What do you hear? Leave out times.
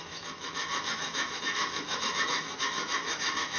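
Hand file rasping back and forth in quick strokes on the edge of a sheet-metal printer part, easing an opening that is still too tight to seat its rail.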